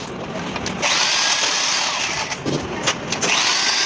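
Hand-held right-angle grinder spinning a valve-seat grinding stone against a valve seat in a diesel cylinder head, throwing sparks. It runs in two short bursts, the first about a second in and the second near the end, each with a whine that winds up and then down.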